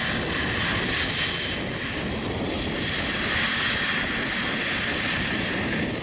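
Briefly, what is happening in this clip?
Boeing 777 freighter's twin GE90 jet engines running at taxi power: a steady rush with a high, steady whine.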